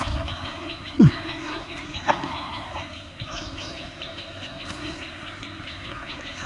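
High, evenly repeated chirps, about five a second, keep on steadily. About half a second in comes one short, loud sound that sweeps downward in pitch.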